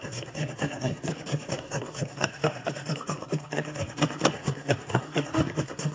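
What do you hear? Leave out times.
Spokeshave taking quick, repeated scraping strokes across a hardwood axe handle, tapering its shoulder.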